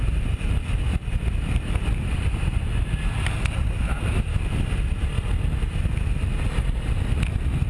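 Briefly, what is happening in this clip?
Sport motorcycle running at road speed, heard from the rider's seat as a steady engine rumble mixed with road and wind noise.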